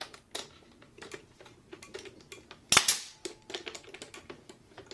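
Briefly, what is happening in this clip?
Pneumatic brad nailer firing brads through a cedar roof panel into a bird house.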